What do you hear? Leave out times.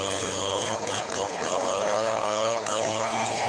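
Large Stihl 070 chainsaw running at high revs while ripping lengthwise through a big bengkirai hardwood log.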